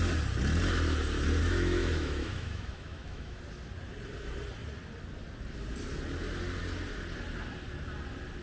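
A motor vehicle's engine running close by, loudest in the first two to three seconds, then easing to a lower, steady rumble.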